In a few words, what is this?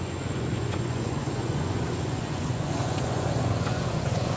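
engine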